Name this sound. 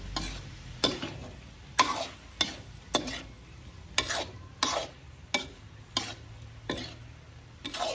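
wok stir-frying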